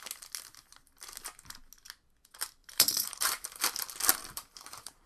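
Foil trading-card pack crinkling in the hands and being torn open, loudest in a burst of tearing and crackling about two and a half seconds in.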